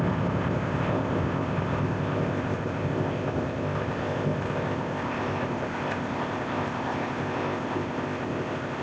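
Steady low engine hum with road and wind noise from the vehicle carrying the camera, moving at an easy pace; the hum eases off about three and a half seconds in.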